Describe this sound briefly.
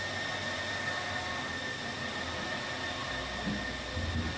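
Large-format UV hybrid printers running: a steady machine drone of fans and blowers with a thin, constant high whine.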